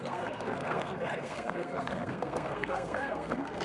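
Many voices talking and calling out at once, close by and overlapping: baseball players chattering with each other as they come off the field.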